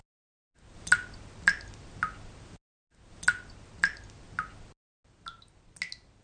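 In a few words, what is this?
clicks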